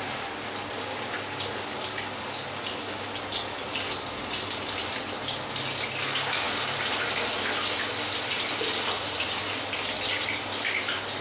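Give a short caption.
Hot oil sizzling and spattering in a frying pan as spoonfuls of grated-potato batter fry into potato pancakes. The sizzle swells each time a fresh spoonful is dropped in.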